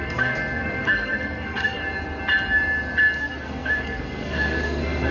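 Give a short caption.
Amtrak Midwest passenger train pulling into a station.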